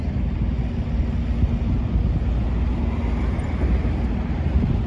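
City bus approaching along the station's bus road, its engine giving a steady low drone over a rumble of road traffic. Wind buffets the microphone.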